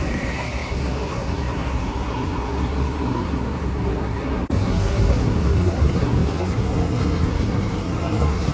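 Steady low rumble of city street traffic and car engines. About four and a half seconds in it cuts off briefly and comes back slightly louder.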